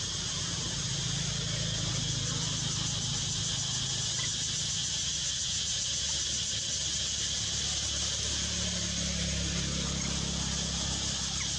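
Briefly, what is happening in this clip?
Steady high-pitched insect chorus.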